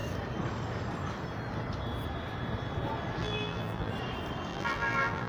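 Steady outdoor background noise with faint, distant vehicle horns tooting, the clearest about five seconds in.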